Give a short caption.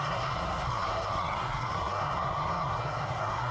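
Jet engines of an Allegiant Air Airbus A320 running steadily as the airliner rolls along the runway.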